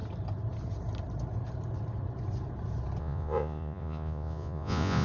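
Road traffic with a steady low engine and road rumble, and one short car-horn beep a little past the middle. The noise grows louder near the end.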